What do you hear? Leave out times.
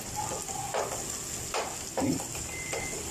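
Minced garlic sizzling in oil in a frying pan while a wooden spoon stirs it, the spoon clicking against the pan several times.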